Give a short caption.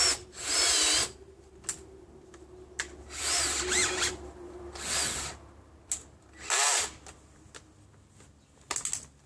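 Cordless drill run in a series of short bursts on wooden roof battens, while the battens are pre-drilled and screwed in place.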